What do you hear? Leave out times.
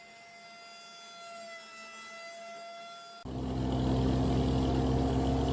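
Small electric motor driving a homemade miniature wheat thresher while wheat ears are fed in. A fainter high whine comes first.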